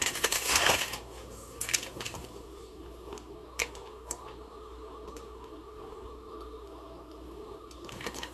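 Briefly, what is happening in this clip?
Plastic candy packaging crinkling as it is handled, in two short bursts, with scattered clicks and taps.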